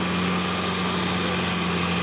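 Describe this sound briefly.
Kubota farm tractor's diesel engine running steadily under load while working a flooded rice paddy.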